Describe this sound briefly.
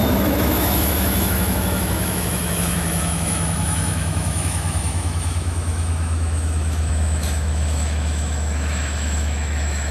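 Long Island Rail Road train of bilevel coaches passing close by.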